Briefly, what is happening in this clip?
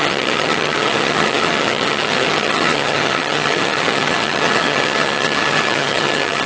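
Steady, loud engine drone that does not change, with a few constant high whining tones over it.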